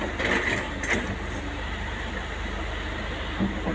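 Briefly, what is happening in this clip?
Diesel engines of two crawler excavators, a Volvo and a Komatsu, running steadily under hydraulic work, with scattered clanks and knocks of bucket and rock.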